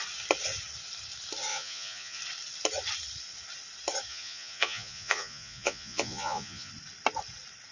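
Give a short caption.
Tomato and masala sizzling in hot oil in a kadhai, with a steel ladle clicking and scraping against the pan as it is stirred.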